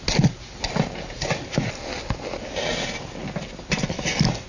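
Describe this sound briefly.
Utility knife blade scraping and cutting along a metal dishwasher access panel to free the glued-on insulation, with a brief soft tearing sound as the insulation is pulled away. Quiet, irregular short scrapes and ticks.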